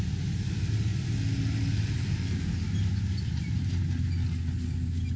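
Versatile 335 tractor's Cummins 8.9-litre diesel engine running steadily under load, pulling a disc chisel plow through the soil.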